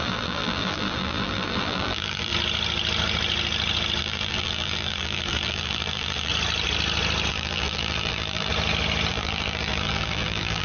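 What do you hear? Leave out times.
Engine running steadily at low speed.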